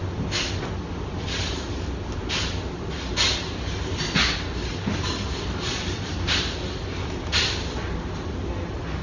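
Scissors snipping through the lace of a wig cap: about seven short cuts, roughly one a second, with a pause around five seconds in, over a low steady hum.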